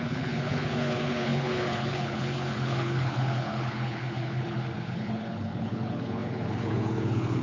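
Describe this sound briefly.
Dirt-track modified race cars running hard on the track with their V8 engines at high revs, the note rising and falling as they go through the turns.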